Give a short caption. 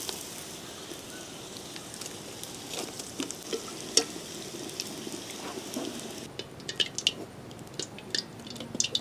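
Hot oil sizzling steadily as a sweet stuffed poori deep-fries in an iron kadai.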